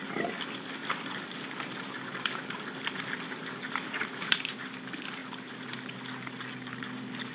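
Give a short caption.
A herd of wild boar feeding, with many small clicks and crunches of eating and rooting and a few short grunts. A steady low hum runs underneath.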